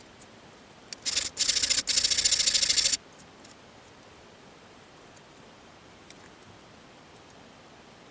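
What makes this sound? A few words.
sandpaper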